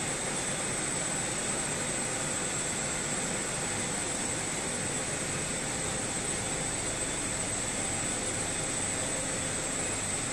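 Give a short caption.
Machinery of a zircon ore separating plant running: a steady mechanical din with a constant high whine over it.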